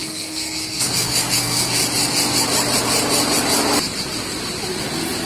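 Street ambience: a motor vehicle's engine hums, louder for about three seconds from about half a second in, then drops off abruptly. Under it is a steady, pulsing high chirring of insects.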